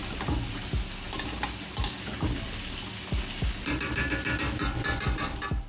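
Spoon stirring and scraping in a large stainless-steel pot of pasta, with scattered knocks and clicks, then a fast run of sharp clicks, about six a second, over the last two seconds before the sound cuts off.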